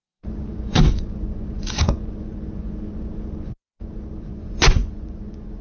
Sound effects > Objects / House appliances
sounds of watermelon meat being cut or stabbed with a knife part 2. can work for as a bass or used for punching or kicking characters.
cut, cutting, foley, food, fruit, kitchen, knife, slice, slicing, stab, stabbing, watermelon